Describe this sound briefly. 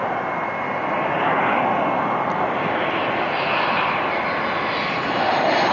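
Fighter jet engines at takeoff power, in spliced takes.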